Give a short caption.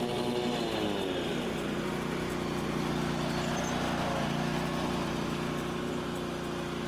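Truck engine running steadily.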